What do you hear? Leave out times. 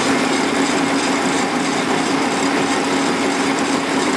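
Multitec G5 web offset press running steadily at speed: a continuous mechanical hum of rollers and drive, with one strong steady low tone under it.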